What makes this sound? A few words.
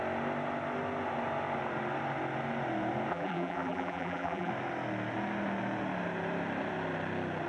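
pulling tractor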